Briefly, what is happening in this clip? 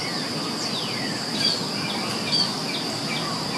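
Birds singing at dawn, many short high chirps coming in flurries, over a steady high-pitched insect drone.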